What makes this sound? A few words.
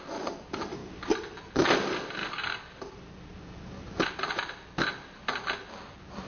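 toys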